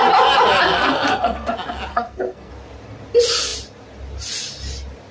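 A woman laughing, muffled behind her hands. The laugh fades out about two seconds in and is followed by two short breathy puffs.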